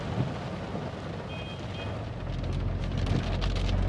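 Rain falling and splashing onto a flooded street, with a low vehicle hum growing louder in the second half.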